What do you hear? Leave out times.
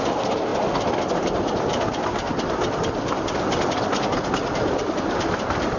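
Miniature railway passenger train running along the track, heard from the side of a moving coach: a steady rumble of wheels on rail with fine, rapid clicking.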